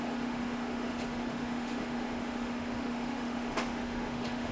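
A steady electrical hum, with a few faint ticks scattered through it.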